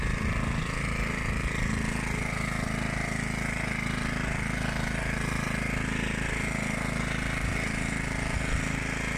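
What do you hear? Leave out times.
1976 Hayterette rotary lawnmower's 3.5 hp Briggs & Stratton side-valve engine running steadily as the mower cuts grass.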